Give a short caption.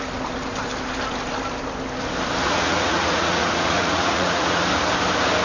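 Harbour sound of a vessel at the quay: a ship's engine running under an even rush of wind and water.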